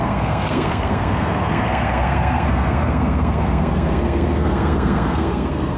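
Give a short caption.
Plastic trash bags rustling and crinkling as they are handled.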